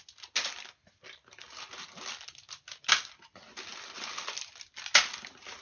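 Plastic packaging crinkling and rustling in irregular bursts as hands rummage through it, with two short, louder crackles about three and five seconds in.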